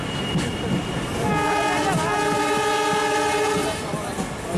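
Diesel locomotive's horn sounds one steady blast of about two seconds, starting about one and a half seconds in, over the running noise and clickety-clack of the train's wheels on the rails.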